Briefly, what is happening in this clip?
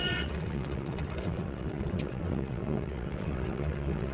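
Steady engine and road noise from inside a moving vehicle on a highway.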